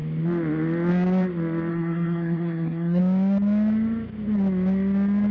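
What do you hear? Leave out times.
A rally car's engine, heard from inside the cockpit, revving while the car waits at a stage start. It holds fairly high revs with repeated blips up and down.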